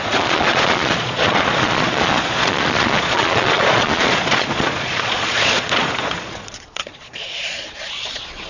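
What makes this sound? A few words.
tarp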